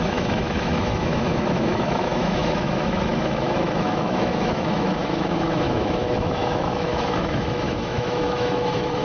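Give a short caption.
Airbus H135 police helicopter with a fenestron tail rotor hovering close overhead, its rotor and turbines making a steady, loud noise with a thin high whine on top.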